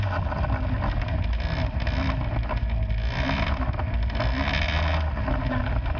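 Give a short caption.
ATV engine running continuously while riding a dirt trail, heard close up from a camera on its own handlebars. Wind rushes over the microphone now and then.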